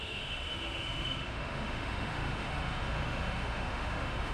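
Street traffic with vehicle engines running as a steady low rumble. A vehicle horn, already sounding as the clip begins, tails off and stops about one and a half seconds in.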